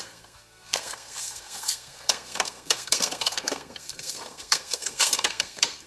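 Snowmobile clutch cover being handled and fitted into place by hand: irregular clicks, knocks and light rattles.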